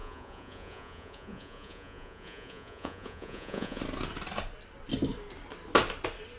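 Safety box cutter slicing through the packing tape on a cardboard case, a scraping cut about three and a half seconds in. It is followed by a few sharp clicks and taps on the cardboard, the loudest about six seconds in.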